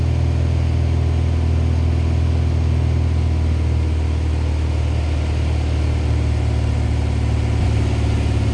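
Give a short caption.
Single-engine light aircraft's piston engine and propeller running steadily as heard inside the cockpit, on approach to land.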